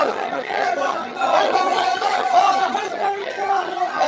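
Crowd of protest marchers shouting and chanting slogans, many voices overlapping.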